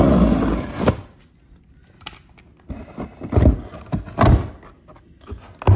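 A blade drawn along a cardboard shipping box makes a steady scraping hiss that stops about half a second in. After a short pause the box flaps are pulled open, with several sharp cardboard knocks and rustles.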